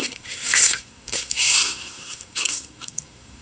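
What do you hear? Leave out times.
Crackling and rustling of plastic containers of foam beads and sprinkles being handled and opened, in several bursts with quiet stretches between.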